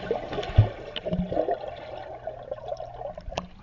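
Pool water churning and bubbling, heard underwater through a GoPro's waterproof housing, so it sounds muffled, with a few dull knocks.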